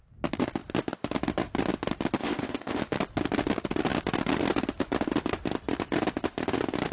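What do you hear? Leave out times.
Daytime aerial fireworks shells from Senatore Fireworks bursting in the sky. A few sharp single bangs come first.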